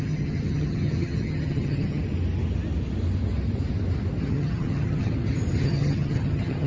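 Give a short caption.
Double-stack intermodal freight train cars rolling past on steel rails.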